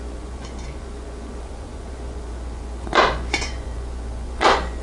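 Chef's knife cutting through small mushrooms and knocking on a plastic cutting board: two sharp knocks about a second and a half apart, the first followed by a lighter tap, over a low steady hum.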